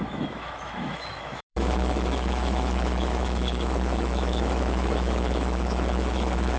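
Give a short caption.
Crawler tractor's diesel engine working hard while pulling a multi-furrow plough, a steady mechanical drone with some uneven low pulsing.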